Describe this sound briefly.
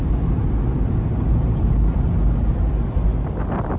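Steady low road and wind rumble inside the cabin of a moving SUV driving in a strong crosswind.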